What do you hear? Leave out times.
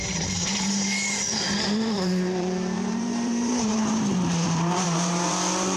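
Rally cars, a Skoda Fabia R5 and a Renault Clio Maxi, running flat out on a test stage one after another.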